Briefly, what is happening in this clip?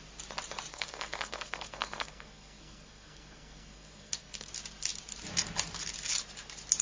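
Foil wrapper of a chocolate surprise egg being crinkled and torn off: a short burst of crinkling.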